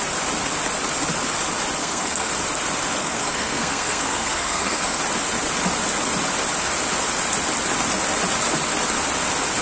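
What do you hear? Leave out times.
Steady rain falling, an even hiss with a few faint ticks of single drops scattered through it.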